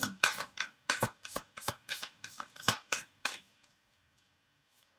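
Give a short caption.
Tarot cards being shuffled by hand.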